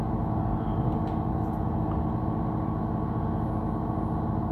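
A steady machine hum made of several even tones, with no change through the whole stretch.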